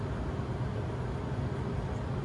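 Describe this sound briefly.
Cabin noise of a small private jet in flight: an even, steady rush with a low hum beneath it.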